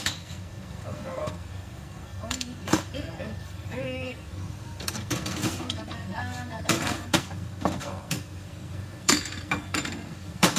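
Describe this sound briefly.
Popcorn popping inside a lidded stainless saucepan.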